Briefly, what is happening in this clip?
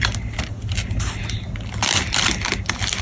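Small plastic gift bag being crinkled and pulled open by hand.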